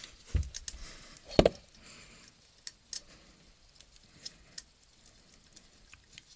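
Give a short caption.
Gloved hands refitting the exhaust elbow on a Yanmar 3YM30 marine diesel, starting its four nuts on the studs by hand: faint scraping, rustling and small metallic clicks.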